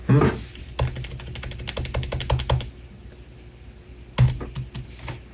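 Rapid keystrokes on a computer keyboard, about ten clicks a second for two seconds, then after a pause a single louder knock.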